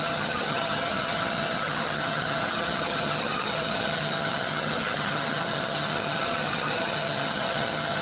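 Genmitsu 4030 CNC router's spindle running steadily with its end mill cutting a pocket in maple plywood, over the rush of a vacuum hose drawing off the chips.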